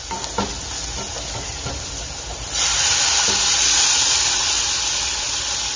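Wooden spoon stirring a bacon-and-onion flour roux in a saucepan, with light scrapes and taps. About three seconds in, stock is poured into the hot roux and sets off a loud sizzle that carries on, easing slightly, as the stirring goes on.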